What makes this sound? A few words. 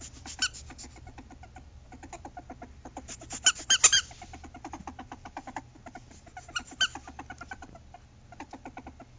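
ferret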